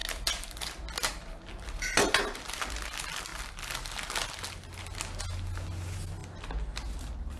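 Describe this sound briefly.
Plastic packaging bags crinkling and rustling as they are handled and pulled open by hand: irregular rustles with a few sharp, louder crackles.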